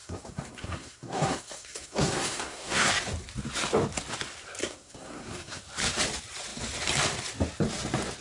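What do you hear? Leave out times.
Plastic stretch wrap being pulled and torn off a shipping pallet, crinkling and rustling irregularly.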